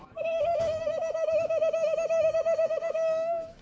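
A man's high, sustained whoop, warbled by a hand patting rapidly over his mouth at about eight beats a second. It lasts about three seconds and stops short of the end.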